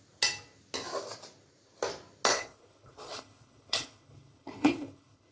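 Metal slotted spoon stirring chickpeas in an aluminium cooking pot, knocking and scraping against the pot in about seven sharp clanks, the loudest near the end.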